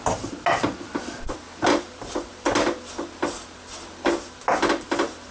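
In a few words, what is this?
spatula stirring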